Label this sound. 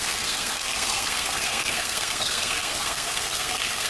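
water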